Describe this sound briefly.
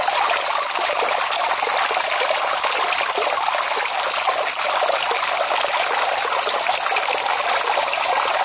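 Running water trickling steadily.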